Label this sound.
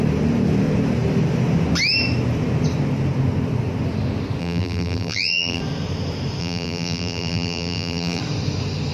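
canary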